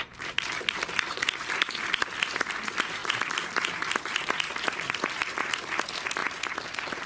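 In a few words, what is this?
applause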